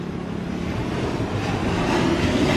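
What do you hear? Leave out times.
Jet engines of landing Boeing 737 airliners (CFM56-7B turbofans).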